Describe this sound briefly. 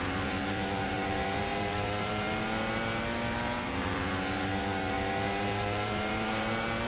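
Street traffic with engines running.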